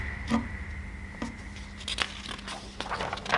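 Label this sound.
paper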